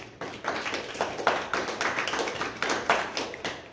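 Small audience applauding, with individual claps heard distinctly, thinning out near the end.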